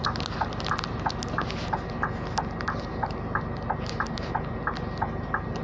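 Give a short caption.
Cab interior of a Scania 440 truck with its six-cylinder diesel running steadily.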